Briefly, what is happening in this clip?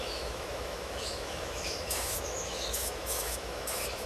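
Aerosol brake parts cleaner sprayed onto a brake caliper in a string of short hissing bursts, to clean brake dust off the pad mating surfaces.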